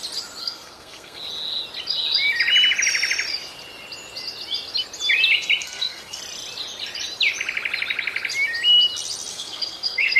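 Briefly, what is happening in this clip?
Birds calling and singing, many short chirps, buzzy trills and high whistles overlapping one another without a break.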